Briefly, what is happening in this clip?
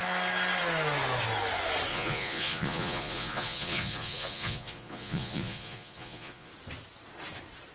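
A random orbital sander runs steadily against a PVC cabinet panel, scuffing the surface so the glue will bite.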